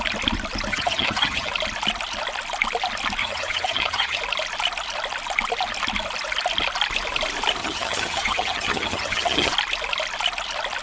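Shallow stream of water trickling over rocks, a steady run of water.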